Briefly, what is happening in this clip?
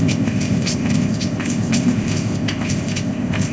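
Two cats scuffling on a wooden floor as one mounts the other: faint scattered clicks of paws and claws on the boards and soft rustling, over a steady low hum.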